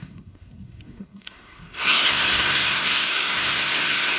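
A power drill starts about halfway through, whining up to speed and then running steadily as its bit drills out an aluminum rivet in an aluminum tube. Before it, a few faint handling clicks.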